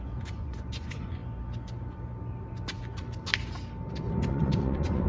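Shadow-boxing footwork: quick light scuffs and taps of sneakers on asphalt, with one sharper click near the middle. Under them runs a steady low rumble that swells about three and a half seconds in.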